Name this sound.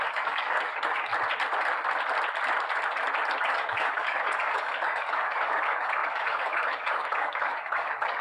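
audience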